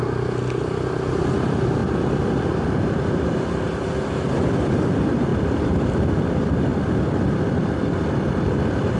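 Yamaha YBR 125's single-cylinder four-stroke engine running steadily at cruising speed, heard from the saddle. Road and wind noise thicken about halfway through.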